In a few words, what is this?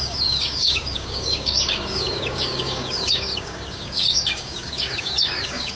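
birds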